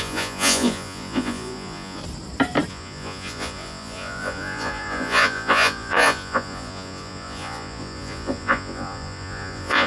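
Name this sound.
knocking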